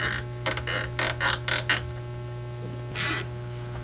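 Nylon cable tie being pulled tight around a wire bundle, ratcheting through its lock in short quick zips: six or so in the first two seconds, then one longer pull about three seconds in.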